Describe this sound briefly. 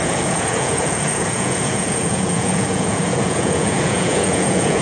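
Embraer 190 airliner's twin GE CF34 turbofan engines running steadily as the jet rolls along the runway after landing.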